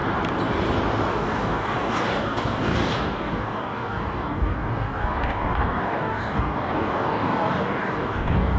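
Steady outdoor street noise with a rushing haze. Near the end a low rumble swells as a time trial bike with a carbon rear disc wheel rolls past close by.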